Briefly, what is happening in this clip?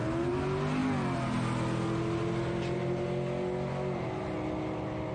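Two drag-racing cars launching off the line and accelerating hard down the strip at full throttle.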